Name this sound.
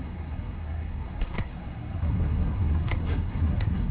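tweezers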